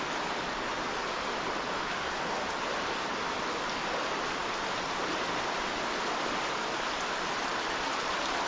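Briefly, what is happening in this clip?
Underground cave river rushing over and around rocks: a loud, steady sound of flowing water.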